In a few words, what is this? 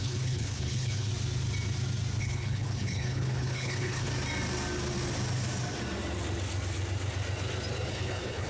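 passenger train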